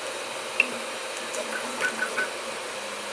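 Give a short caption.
3D printer running mid-print: a steady whir of its fans with stepper-motor tones that shift in pitch as it moves. Three short clicks come from the LCD controller's knob as it is pressed.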